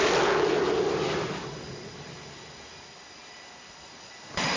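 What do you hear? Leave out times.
F/A-18 strike fighters landing on an aircraft carrier's flight deck.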